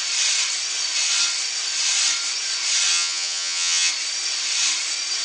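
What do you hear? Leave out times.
DeWalt 20V cordless drill on its low speed setting spinning a ball flex hone in an ATF-oiled cylinder bore of a Chevy 4.3L V6 block.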